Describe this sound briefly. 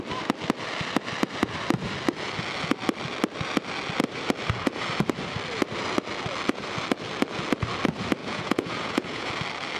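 Aerial fireworks with crackling stars.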